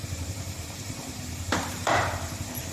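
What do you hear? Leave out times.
A metal spoon clinks against an aluminium kadhai, knocking turmeric powder into the frying masala.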